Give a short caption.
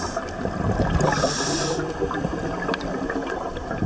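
Scuba diver breathing through a regulator underwater.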